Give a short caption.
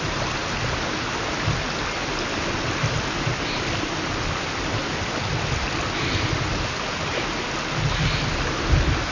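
Steady rushing outdoor hiss.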